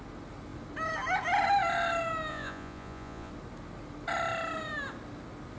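A rooster crowing twice: a long crow about half a second in that falls away at the end, then a shorter crow about four seconds in.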